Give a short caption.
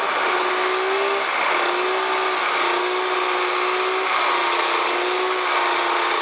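Snow bike's engine running under load through deep snow, its pitch rising and falling as the throttle is worked, over a steady rushing hiss of track and snow.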